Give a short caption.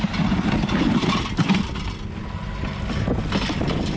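Mini excavator's diesel engine running steadily, with a few knocks and scrapes from the bucket working the wet ground.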